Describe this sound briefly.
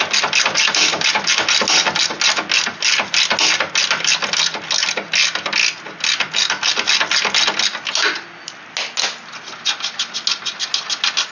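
Hand ratchet with a 21 mm socket clicking rapidly as it backs off rusty bumper-mount bolts under the truck. Two long spells of fast ratcheting.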